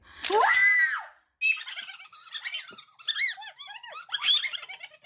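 Two young women squealing with excitement: one loud shriek about half a second in, then a string of short, high-pitched squeals.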